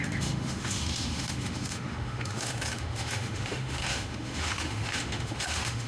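Kitchen knife chopping a bundle of lemongrass stalks on a wooden chopping block: a run of crisp, irregular cuts and knocks, the sharpest knock near the end.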